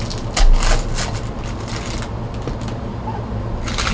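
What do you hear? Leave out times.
Foil trading-card pack being torn open and handled: faint crinkling and tearing rustles in several spells.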